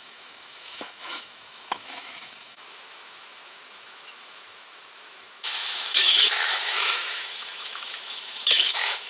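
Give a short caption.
Food-preparation sounds in a series of short cuts.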